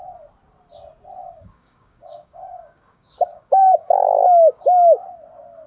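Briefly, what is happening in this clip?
Spotted dove cooing.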